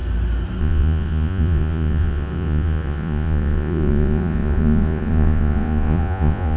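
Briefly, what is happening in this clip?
Inside a renewed JR East E231-0 series EMU (motor car MoHa E231-138).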